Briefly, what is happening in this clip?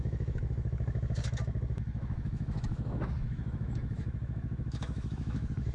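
Motorcycle engine running at low road speed, recorded close on the bike.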